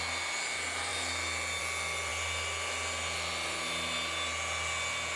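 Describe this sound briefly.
Handheld electric paint-correction machine running steadily on a car's paintwork, a constant high whine over a wavering low hum.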